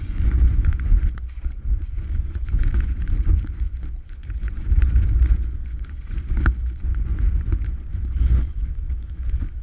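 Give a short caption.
Storm wind buffeting the microphone in a blizzard: a heavy, uneven low rumble.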